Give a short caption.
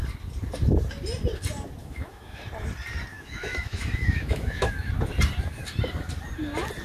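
Outdoor ambience: wind buffeting the microphone in uneven low rumbles.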